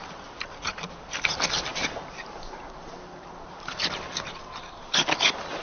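Large knife cutting through the raw skin and sinew at an ostrich's leg joint, in several short strokes, the sharpest near the end.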